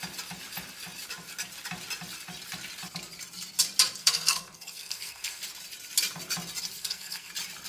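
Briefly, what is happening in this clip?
Pan juices in a roasting pan sizzling on the stovetop while a utensil stirs and scrapes the pan, the sauce being made from the drippings.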